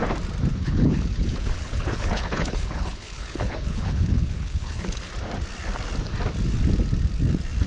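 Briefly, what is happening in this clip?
Mountain bike rolling down a dirt singletrack: tyre noise on dirt with the chain and frame rattling and knocking over bumps in quick, uneven succession.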